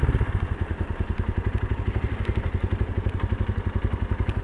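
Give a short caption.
Motorstar Cafe 150 motorcycle engine running under way, rising and falling in pitch with the throttle.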